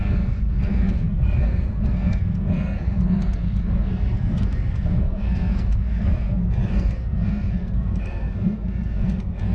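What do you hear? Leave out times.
Low wind and road rumble on the microphone of a bicycle-mounted action camera as a road bike climbs slowly up a steep grade.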